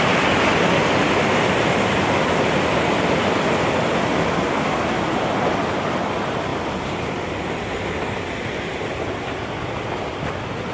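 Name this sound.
stream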